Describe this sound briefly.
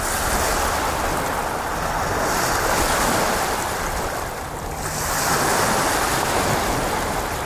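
Ocean surf.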